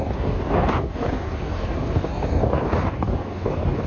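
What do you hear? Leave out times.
Wind buffeting the microphone of an open vehicle moving along a paved road, with a steady low rumble of travel underneath and irregular gusts.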